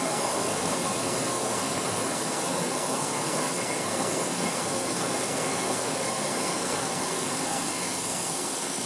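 Coolant wash of an Okuma Multus B300-W multitasking turning center spraying and splashing inside the machine's enclosure during a dry run: a steady hiss with a faint steady whine under it.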